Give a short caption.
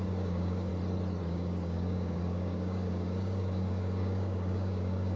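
Vintage Dodge M37 wrecker's propane-fuelled engine running steadily under load as it drives through sand.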